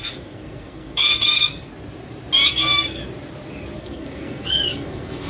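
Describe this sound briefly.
Alexandrine and rose-ringed parakeets giving short, harsh squawks again and again, some calls bending up or down in pitch, in quick runs with brief pauses between.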